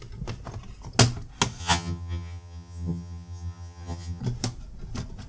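Plastic bottom cover of an HP Pavilion 15 laptop being worked loose and handled, its snap-clips and plastic edges giving a string of irregular small clicks, with three sharper snaps about one to one and a half seconds in and a brief scrape near the end.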